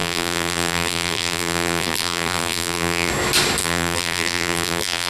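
Classroom room noise: a faint steady hum and hiss under scattered small clicks, taps and rustles, with a louder rustle about five seconds in.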